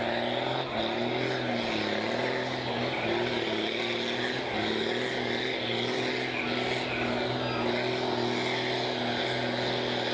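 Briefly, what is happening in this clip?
Farm tractor's diesel engine running at full load while pulling a weight sled, a loud steady engine note that wavers in pitch.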